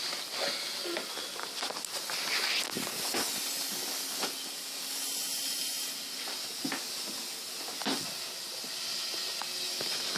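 Steady hiss with scattered irregular clicks and knocks, typical of a handheld phone camera being moved and handled.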